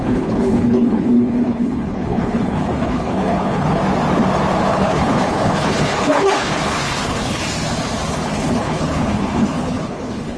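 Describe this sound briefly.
First-generation British Rail diesel railcars running under power, their underfloor diesel engines working, with a horn sounding.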